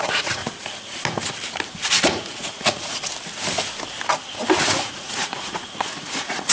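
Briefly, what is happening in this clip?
Kitchen knife slitting plastic packing tape along the seams of a cardboard box, with irregular scrapes, taps and rustles as the box is handled and turned.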